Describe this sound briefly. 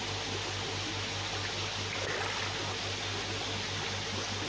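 Steady rush of water circulating in sturgeon farm tanks over a low steady hum.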